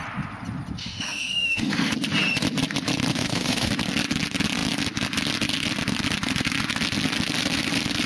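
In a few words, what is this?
fireworks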